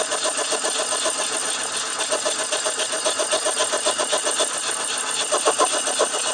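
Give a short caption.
Lathe-driven slitting saw cutting lengthwise through a block of gunmetal, as the machinist believes it to be: a steady grinding hiss with a fast, fine chatter of the teeth biting the metal.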